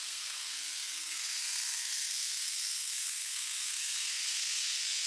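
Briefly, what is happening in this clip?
N-gauge model train running on TOMIX plastic track: a steady high hiss of the small motor and the wheels on the rails.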